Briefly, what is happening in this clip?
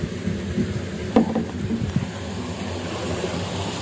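Steady low mechanical hum, like a motor running, under a noisy haze.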